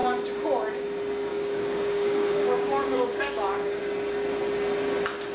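Speedy stand grooming dryer blowing at full force into a poodle's coat: a steady rush of air with a constant motor hum.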